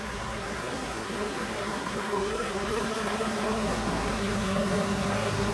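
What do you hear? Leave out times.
Diesel engine of heavy earthmoving machinery running steadily under load.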